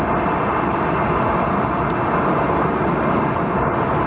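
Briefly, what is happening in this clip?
Boeing 737-700 jet engines at takeoff thrust during the takeoff roll, a steady, loud, even rush of engine noise.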